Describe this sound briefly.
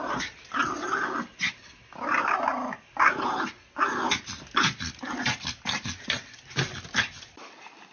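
Dog vocalising.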